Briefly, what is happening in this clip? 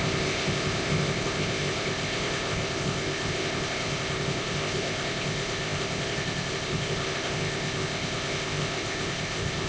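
Tower air fryer oven running: the steady hum and air rush of its fan, without change.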